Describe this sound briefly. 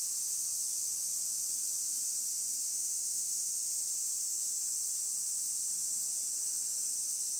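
Dense, steady, high-pitched chorus of summer insects.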